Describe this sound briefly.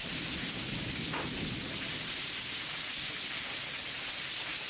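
Heavy rain falling steadily during a summer thunderstorm, with scattered drops ticking. Several low rolls of thunder come through.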